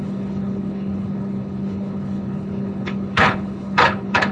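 A 14-pound sledgehammer swinging on a hinge strikes ribbed aluminium caravan cladding with a sharp metallic bang about three and a half seconds in. It bounces and strikes again, a little less loudly, about half a second later, then gives a few small knocks. The two strikes leave two big dents in the sheet.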